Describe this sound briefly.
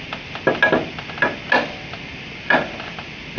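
A hammer tapping a new alternator's mounting lug into its engine bracket on a 2000 Toyota Camry 2.2, seating the oiled mating surfaces. The taps come as about a dozen light, irregular knocks.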